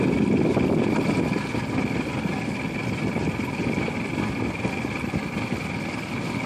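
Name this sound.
motorboat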